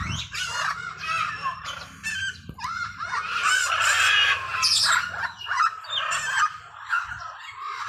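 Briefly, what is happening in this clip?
Macaws squawking.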